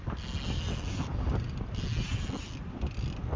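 Big-game fishing reel's drag buzzing in three surges about a second apart, over the low rumble of the boat and wind: a hooked fish is pulling line off the reel.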